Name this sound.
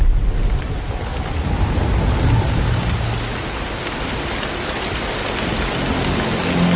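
rain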